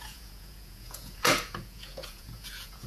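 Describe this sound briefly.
Plastic receiver halves of an M24 gel blaster being handled and fitted together: scattered clicks and taps.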